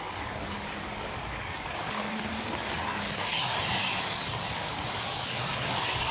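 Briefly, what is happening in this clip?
N-gauge model train running along its track, heard from a camera riding on it.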